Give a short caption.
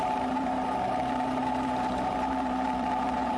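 Jet boat's engine running loud and steady at speed.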